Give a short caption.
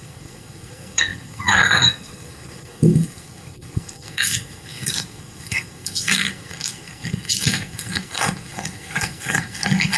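Plastic spoon stirring and scraping a thick, dark paste of black seed, cocoa and coffee with lemon juice in a small glass bowl. A few separate clicks come first.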